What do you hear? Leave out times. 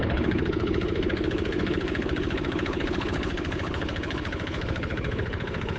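Small diesel engine running just above idle with a steady rapid knock, belt-driving a PE-100x150 jaw crusher as a handful of rocks is fed in and crushed quickly.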